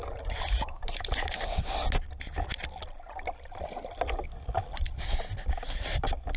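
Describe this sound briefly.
Surf and water splashing and churning around a waterproof action camera as a spearfisher goes out through breaking waves and swims underwater.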